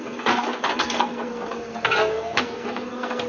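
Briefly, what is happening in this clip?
JCB 3DX backhoe loader digging with its backhoe arm: the diesel engine runs steadily.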